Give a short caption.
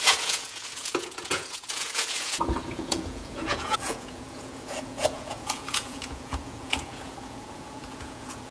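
Kitchen knife cutting fresh red and yellow bell peppers on a wooden cutting board: crisp crunchy slicing.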